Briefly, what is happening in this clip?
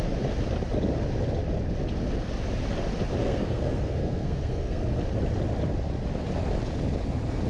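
Loud, steady wind noise buffeting the microphone of a camera mounted on a hang glider, caused by the airflow over the glider in flight.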